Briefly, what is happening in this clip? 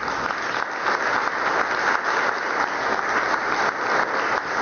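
Audience applauding steadily, with the dense clapping of many hands.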